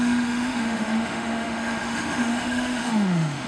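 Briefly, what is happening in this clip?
Concrete mixer truck's engine running at steady high revs.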